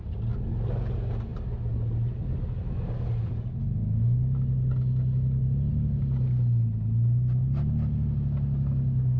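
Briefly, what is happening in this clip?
Toyota FJ Cruiser's 4.0-litre V6 engine working the vehicle slowly through deep sand ruts, its note rising and falling as the throttle is fed on and eased off.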